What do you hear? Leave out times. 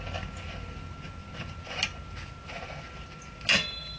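Small clicks and taps of hand tools working a carbon brush out of its holder on a shower pump motor.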